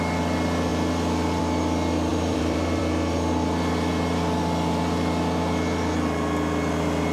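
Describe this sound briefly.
Kubota BX subcompact tractor's three-cylinder diesel engine running steadily at a constant speed, its pitch unchanging, while working to lift a heavy log.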